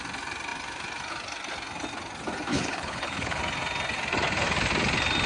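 Small tractor's diesel engine running under load as it tows a trolley up a steep dirt ramp, growing louder a little after four seconds in, with a single short knock just before the middle.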